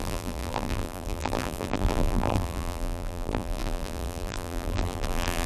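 Jeep Wrangler JKU creeping along a rough dirt trail, heard from inside the cab: a steady low engine and drivetrain rumble with scattered knocks and rattles as the body and suspension take the bumps, the loudest knock a little under two and a half seconds in.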